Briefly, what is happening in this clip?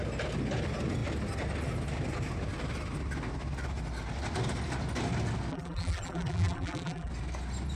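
Heavy dump trucks passing close by: a steady low engine rumble with frequent knocks and rattles.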